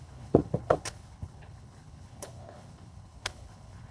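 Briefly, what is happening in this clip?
Scattered clicks and taps of hands handling the chainsaw's plastic cover and metal carburetor throttle and choke linkage, some from pliers.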